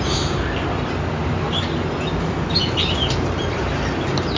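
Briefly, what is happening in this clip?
Blue-crowned hanging parrot giving a few short, high chirps scattered through, over a steady low hum.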